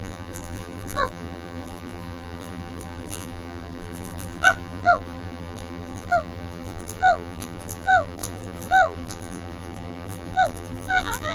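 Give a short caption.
A macaw giving short, honking calls that each drop in pitch.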